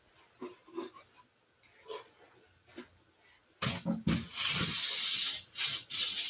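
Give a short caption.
A few light knocks and taps.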